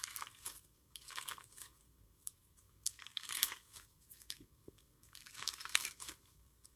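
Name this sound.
slime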